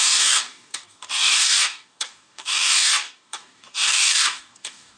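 A thin wooden door piece swept edge-first across sheet sandpaper laid flat: four even, scratchy sanding strokes, each about two-thirds of a second long and about a second and a quarter apart. Each stroke rounds over the door's long edge.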